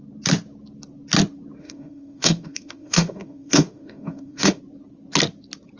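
Fingers poking and squishing into a thick, glossy slime, making sharp sticky pops about eight times, roughly one every 0.7 s, over a faint steady hum.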